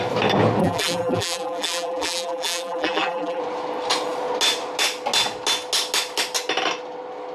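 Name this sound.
hammer on anvil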